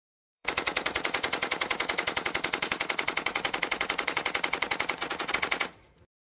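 M249 SAW light machine gun firing one long continuous burst of about five seconds, an even, rapid stream of shots that starts about half a second in and stops abruptly, leaving a brief fading tail.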